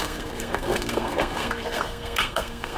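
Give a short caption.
Cardboard packaging and sealed plastic bags of cooler mounting parts being handled.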